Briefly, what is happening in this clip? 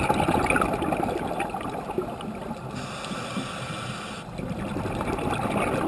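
Scuba regulator breathing heard underwater.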